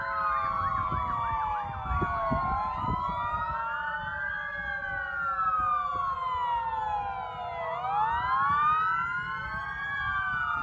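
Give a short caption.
Several fire truck sirens wailing at once, their rising and falling sweeps overlapping one another.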